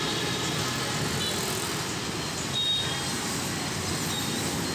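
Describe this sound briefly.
Dense city road traffic of motorbikes and cars passing below: a steady rumble of engines and tyres.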